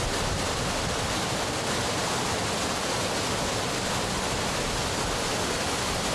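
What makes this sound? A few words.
waterfall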